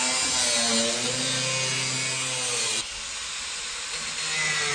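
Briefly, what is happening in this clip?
Pneumatic air cutoff tool with a 3.5-inch abrasive disc cutting through rusted sheet-steel sill. Its whine dips and recovers in pitch as the disc bites into the metal.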